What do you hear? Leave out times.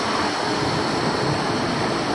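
Steady, even rushing noise with no clear pitch or rhythm.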